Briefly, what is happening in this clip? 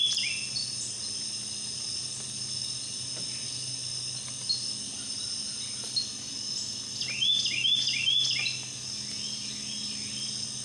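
Background nature ambience.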